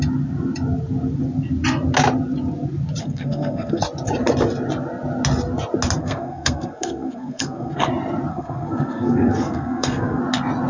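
Scattered light clicks and taps of steel pliers and a 3D-printed resin bullet mold being handled with gloved hands, with a louder knock about two seconds in. The mold's lid is being worked free, stuck because the resin has swelled with the heat of casting.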